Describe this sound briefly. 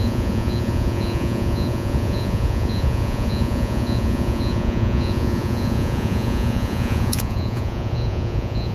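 CPTM Series 8500 electric train standing at the platform.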